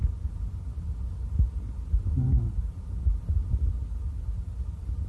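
A metal strainer ladle scooping boiled beef meatballs out of a steel pot, knocking sharply against the pot a few times over a steady low rumble.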